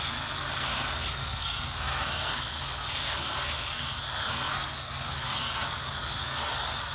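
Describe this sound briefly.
Multiplaz 3500 water-vapour plasma torch burning with a steady hiss and a low hum underneath, while a brass rod is fed into a crack in cast iron for braze welding.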